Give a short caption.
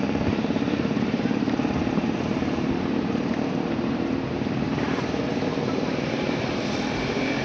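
Street traffic noise.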